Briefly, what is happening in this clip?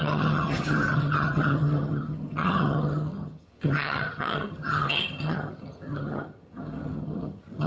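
A litter of puppies about 45 days old barking, yipping and growling over one another as they play-fight and tug at toys. The noise comes in short, overlapping yelps and growls.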